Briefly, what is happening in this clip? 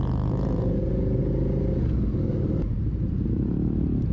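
Onboard sound of a Suzuki SV650 V-twin motorcycle riding in traffic: engine running under a loud, steady low rush of wind and road noise.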